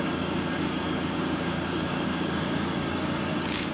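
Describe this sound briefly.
Motor-driven disk of neodymium magnets spinning at speed beside an aluminium plate, a steady mechanical drone with a high whine.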